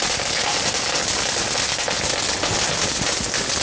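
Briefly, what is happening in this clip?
Olive oil sizzling and crackling steadily in a stainless steel wok as a stuffed poussin roulade fries skin-side down with garlic and herbs, with many sharp pops over a continuous hiss.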